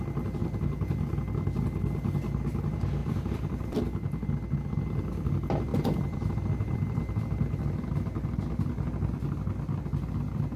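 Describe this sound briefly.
Pot of pork rib and corn broth boiling on the stove with a steady low rumble, and a few sharp clinks and knocks of a utensil and lid against the pot.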